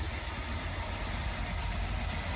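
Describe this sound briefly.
Passenger train passing: coaches running over the track with a low rumble, pushed by a Class 68 diesel-electric locomotive under power at the rear.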